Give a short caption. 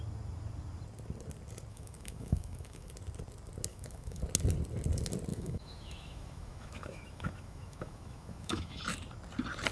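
Close-up handling noise: irregular clicks, crunches and crinkling.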